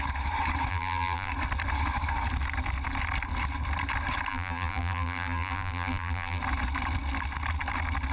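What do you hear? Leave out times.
Steady rumble and wind buffeting on a handlebar-mounted camera as a mountain bike rides over a gravel and dirt track, with many small clicks and rattles from the bike jolting over stones.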